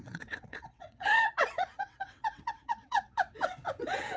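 Laughter: a long run of quick, high-pitched 'ha' bursts, about five a second, starting about a second in.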